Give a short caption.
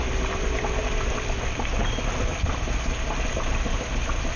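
Chicken wings bubbling and sizzling in buffalo wing sauce in a pan on the stove, a steady crackle with scattered small pops and a couple of sharper clicks.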